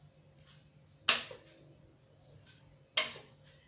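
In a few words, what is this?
spoon knocking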